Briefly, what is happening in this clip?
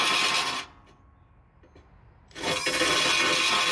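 Milwaukee cordless drill running with a red rotary attachment pressed into the mower's plastic hood, cutting it away.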